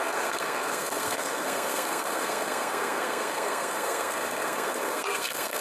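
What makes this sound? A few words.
pie iron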